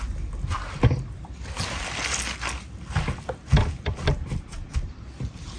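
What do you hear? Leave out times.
Hands squeezing and tossing seasoned sliced onions in a metal tray: wet, crunchy rustling in a couple of longer squeezes, with a few sharp clicks in between.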